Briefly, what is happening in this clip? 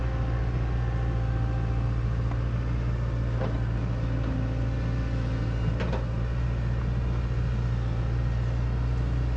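Hitachi 120 excavator's diesel engine running steadily, with a few sharp metallic clanks from the machine at irregular intervals.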